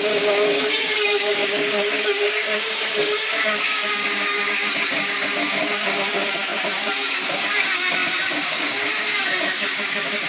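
Handheld angle grinder with a sanding disc running steadily, its motor whine wavering slightly in pitch over the hiss of the disc sanding a wood panel filled with dark filler.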